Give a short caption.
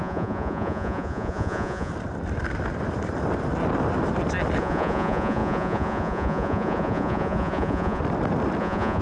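Wind rushing over a handheld phone's microphone during a downhill ski run, mixed with skis scraping on hard snow.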